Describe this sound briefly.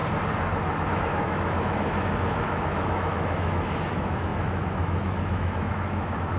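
A heavy freight train's lead GE diesel locomotives working hard, heard from a distance as a steady low engine rumble.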